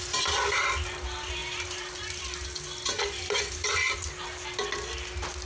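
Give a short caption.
Pork belly pieces sizzling in hot oil in a nonstick pot as they are lifted out.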